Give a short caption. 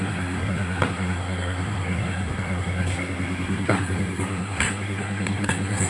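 A steady low hum.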